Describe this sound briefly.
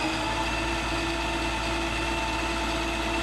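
International MaxxForce DT 7.6 L inline-six diesel of a bucket truck running steadily with its PTO driving the boom hydraulics, a steady whine of even tones.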